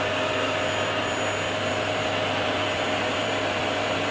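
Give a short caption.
Vacuum cleaner running steadily with a constant whine, its hose drawing dust off the fins of a split AC indoor unit's evaporator coil.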